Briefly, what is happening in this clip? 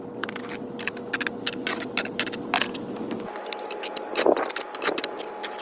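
Steel mason's trowel scraping and spreading wet mortar on a concrete footing and around cement blocks: a run of irregular scrapes and sharp clicks of metal on concrete and block.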